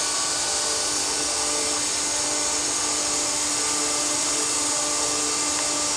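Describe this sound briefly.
Rosa Linea Avion 11-7 surface grinder running: a steady high-pitched machine whine made of several constant tones, with a few faint ticks.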